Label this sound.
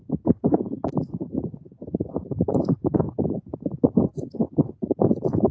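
thumps and clicks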